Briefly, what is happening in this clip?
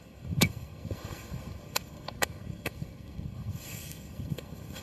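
A meat cleaver chopping and shaving a thin stick held upright.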